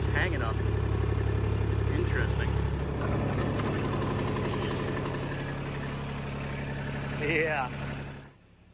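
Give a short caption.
Engine of a Kubota utility vehicle running steadily under load as it pulls a cable to yank a hung-up tree down, heard from inside the cab.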